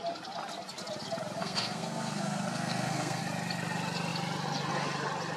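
An engine running off-camera with a steady low hum that swells about two seconds in and eases off near the end, with faint high chirps scattered above it.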